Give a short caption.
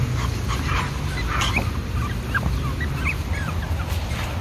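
Pomeranian puppies giving short, high-pitched yips and whimpers, scattered throughout.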